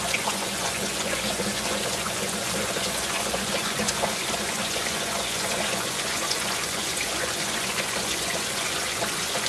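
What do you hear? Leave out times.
Water trickling and splashing steadily in a stainless steel sink and bowl as pansit-pansitan sprigs are rinsed by hand, with small scattered drips and taps.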